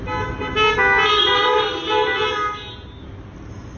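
Several car horns honking together in a sustained chorus, more joining about a second in, then dying away after about three seconds. It is a drive-in congregation honking its amen at the end of a sermon.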